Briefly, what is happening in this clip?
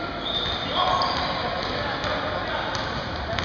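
A basketball bouncing on a hardwood gym floor during a game, with voices of players and onlookers talking and calling out across a large, echoing gym.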